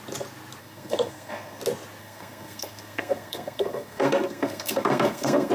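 A metal loom hook clicking against clear plastic loom pegs as rubber loom bands are hooked and stretched; scattered light clicks and taps, coming closer together near the end.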